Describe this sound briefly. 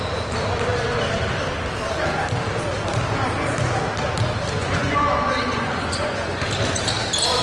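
Basketballs bouncing on a hardwood gym floor amid a steady background murmur of many voices, echoing in a large hall.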